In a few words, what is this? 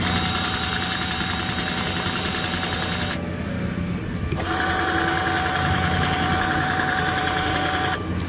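grease gun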